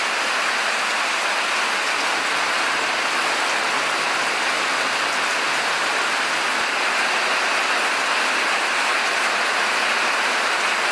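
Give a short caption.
Steady rain falling, a constant even hiss with no break or change.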